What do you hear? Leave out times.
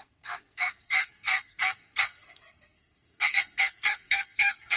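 Wild turkey yelps.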